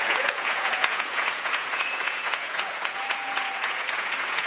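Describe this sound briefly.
Concert audience applauding.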